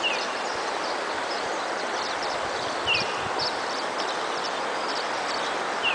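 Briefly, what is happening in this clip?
Steady rush of flowing river water, with light splashing.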